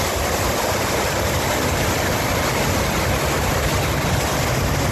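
Flash flood of muddy water rushing down a dry wadi bed: a steady rushing noise with a deep low rumble.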